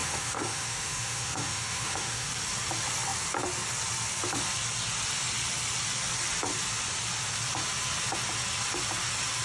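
Sliced chayote, carrot and meat stir-frying in a hot pan: a steady sizzling hiss, broken by scattered light clicks and taps as the mix is stirred with a spatula.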